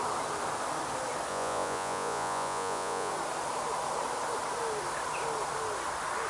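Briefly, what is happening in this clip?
A bird calling in a quick run of about a dozen short, falling hoot-like notes.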